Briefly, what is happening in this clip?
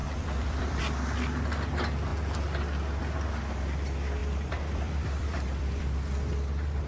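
Komatsu PC210 hydraulic excavator's diesel engine running steadily with a deep drone.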